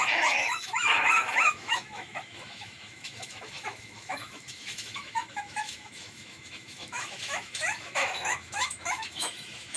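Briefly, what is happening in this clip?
Twenty-day-old pit bull puppies whimpering and yipping in short, high calls that come in bursts.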